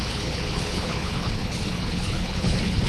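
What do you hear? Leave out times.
Bus engine running at highway speed with road noise, heard inside the driver's cab.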